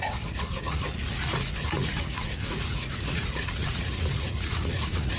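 A whisk stirring and scraping a thick butter-and-flour roux around a nonstick skillet on the heat. It makes a steady soft scraping with light sizzling and a few faint ticks, as the raw flour taste is cooked out for a white gravy.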